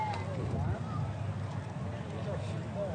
This is the sound of the shetland sheep at the Voe Show in Shetland. Like most of Shetland, this is a treeless region, so there is a lot of wind. Although this makes for a blowy recording, it also means that you can hear rosette ribbons won by different sheep fluttering in the breeze! The sheep are all in pens, and are grouped together as rams, ewes, and lambs. There are three main prizes in each category. Shetland sheep are the backbone of the Shetland wool industry, and - judging by the beautifully stacked and very desirable fleeces just a small distance away in the wool tent - most of the animals in this recording will have their fleeces counted amongst the Shetland wool clip.
Shetland Islands, UK